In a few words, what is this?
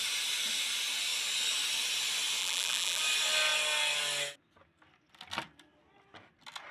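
angle grinder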